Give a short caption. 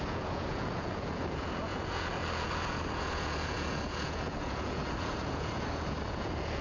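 Small motorcycle riding along at a steady speed: its engine runs evenly under a constant low rumble of wind and road noise.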